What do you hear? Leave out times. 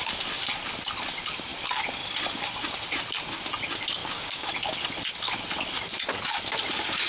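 Wood fire crackling and popping on an open hearth, irregular sharp cracks over a soft hiss, with a steady high-pitched tone underneath.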